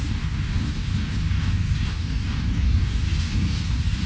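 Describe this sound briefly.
Empty grain train of covered hopper cars rolling past close by: a steady, loud rumble of steel wheels on the rails.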